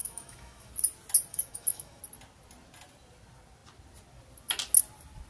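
Glass and metal bangles on a moving wrist clinking and jingling in light, scattered clicks, with a louder clink about four and a half seconds in.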